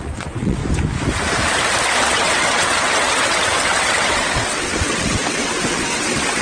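Rushing stream water, swelling up about a second in and easing off slowly, with footsteps on the trail underneath.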